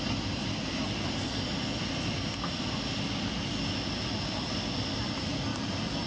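Passenger airliner cabin noise: a steady roar of engines and airflow with a thin, constant high whine over it.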